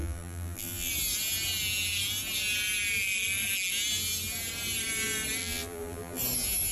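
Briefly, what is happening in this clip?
Electric nail drill (e-file) whining as its bit grinds down acrylic nails, the pitch wavering as the bit is pressed on and lifted off the nail.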